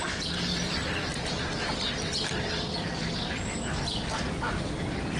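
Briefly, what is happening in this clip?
Water splashing from a bucket and handling rustles and clicks on a plastic-covered unhooking mat.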